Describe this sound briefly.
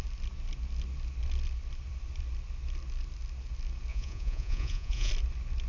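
4x4 vehicle engine and drivetrain running with a steady deep rumble while driving an off-road trail, with scattered light knocks and rattles.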